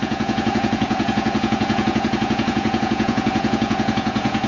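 Small single-cylinder reciprocating multi-cycle engine (RMCE) running steadily at idle, with rapid, even firing pulses and a steady whine above them.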